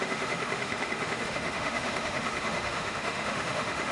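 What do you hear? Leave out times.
Brother PR620 six-needle embroidery machine stitching steadily at full speed: a fast, even chatter of needle strokes as it sews out a monogram.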